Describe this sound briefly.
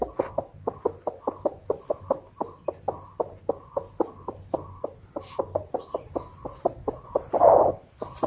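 Broody hen clucking in a quick, steady run of short calls.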